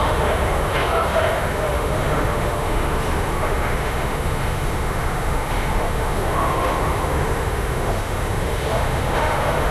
Ascolto il tuo cuore, città, I listen to your heart, city. Several chapters **SCROLL DOWN FOR ALL RECORDINGS** - Round one pm with the sun but not much dog in the time of COVID19 Soundscape
"Round one pm with the sun but not much dog in the time of COVID19" Soundscape
Chapter XXXIX of Ascolto il tuo cuore, città. I listen to your heart, city
Friday April 10th 2020. Fixed position on an internal terrace at San Salvario district Turin, Thirty one days after emergency disposition due to the epidemic of COVID19.
Start at 1:15 p.m. end at 2:15 p.m. duration of recording 1h 00’00”.